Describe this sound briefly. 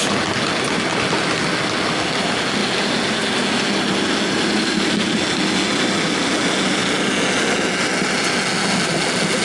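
HO scale Märklin model trains running on the layout's track: a steady rolling noise.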